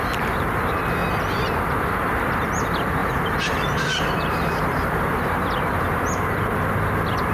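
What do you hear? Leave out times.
Birds calling now and then, including crow-like caws, over a steady low rumble.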